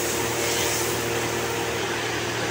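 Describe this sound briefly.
Thin mustard-and-poppy-seed masala gravy simmering and sizzling in a kadhai just after water has been added, stirred with a spatula, over a steady low hum.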